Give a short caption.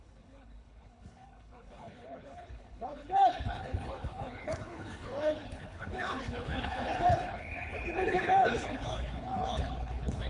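Five-a-side football on an artificial pitch: players' indistinct shouts to one another, with the thuds of the ball being kicked.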